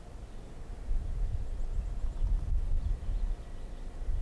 Ambient sound of birds, dogs, and wind recorded at Hickory Hill Park in Iowa City. Recorded on H4n Pro.
Johnson County, Iowa, United States, 23 January 2022